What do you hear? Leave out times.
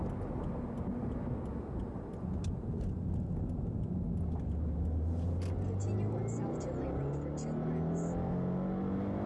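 2015 Subaru WRX's turbocharged 2.0-litre flat-four heard from inside the cabin over road and tyre noise, accelerating.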